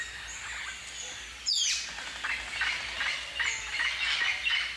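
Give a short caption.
Many birds chirping and calling, a busy stream of short, quick, overlapping chirps.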